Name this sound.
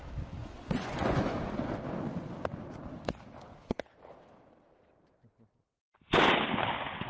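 rocket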